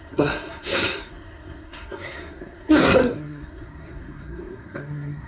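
A man coughing into a towel, a staged coughing fit: two coughs about half a second in, a few small ones, then the loudest cough about two and a half seconds in.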